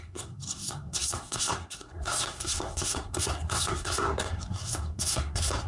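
A deck of Woodland Wardens oracle cards being shuffled by hand: quick, uneven soft card slaps and riffles, several a second, with a brief pause about two seconds in.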